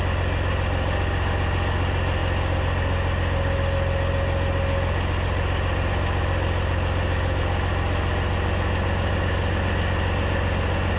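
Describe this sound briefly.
Caterpillar C15 diesel engine of a Peterbilt 379 semi truck running steadily at low revs, a deep even drone.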